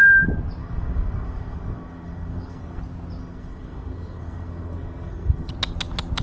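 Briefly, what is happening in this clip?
A person whistling to call a cat: two quick rising whistles.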